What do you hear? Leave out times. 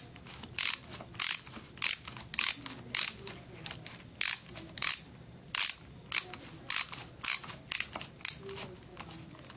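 Screwdriver ratchet clicking as screws are worked out of a vacuum cleaner motor.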